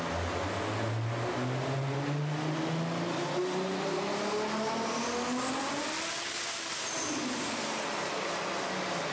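Highly tuned 1000+ bhp Toyota Supra straight-six running under load on a rolling-road dyno. The revs climb steadily for about seven seconds with a high whine rising alongside, then fall away as the car fights for traction on the rollers.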